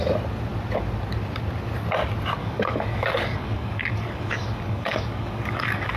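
Packaged fishing tackle being handled: irregular crinkles, clicks and rustles of plastic and cardboard packaging, sharpest about two seconds in and again about five seconds in.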